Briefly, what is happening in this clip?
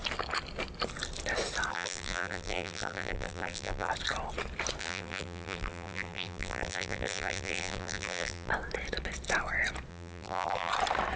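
Close-miked eating of crispy spicy chicken McNuggets: crunchy bites into the fried coating and wet chewing sounds, coming in irregular clusters.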